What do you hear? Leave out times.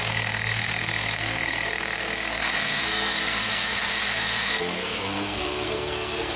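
Electric sander running steadily on plywood, a continuous motor whine over the sanding noise.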